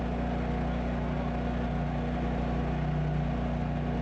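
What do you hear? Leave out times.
Engine running at a steady speed.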